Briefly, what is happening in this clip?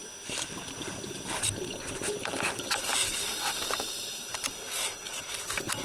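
A scuba diver's regulator breathing underwater.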